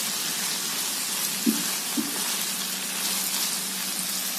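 Chicken and green chili paste frying in oil in a pan, a steady sizzle, with a few brief soft knocks of a wooden spatula stirring against the pan.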